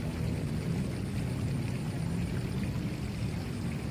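Steady low rushing outdoor background noise, with no distinct events.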